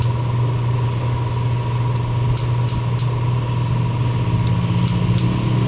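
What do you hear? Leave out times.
A steady low mechanical hum with a thin high tone held above it, and scattered light metallic clicks from hand tools at the differential's axle seal.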